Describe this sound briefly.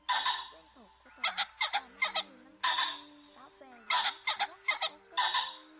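Common (ring-necked) pheasant calls.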